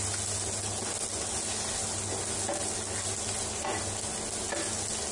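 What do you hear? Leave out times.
Eggs sizzling in oil in a nonstick frying pan as a wooden spatula scrambles them, with scattered clicks and scrapes of the spatula against the pan. A steady low hum runs underneath.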